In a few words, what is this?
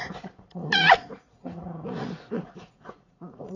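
dog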